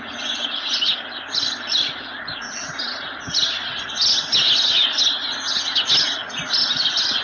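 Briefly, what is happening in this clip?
Several birds chirping in quick, continuous series of short calls over the steady rush of water running through a shallow, rocky stream.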